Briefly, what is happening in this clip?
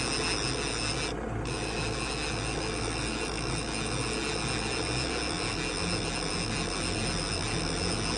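Mercury outboard motor running steadily at trolling speed.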